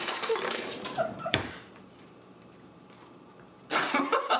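Handling noise as a block of cream cheese is pulled from its wrapper and scraped out with a knife: rustling and scraping, with one sharp knock about one and a half seconds in.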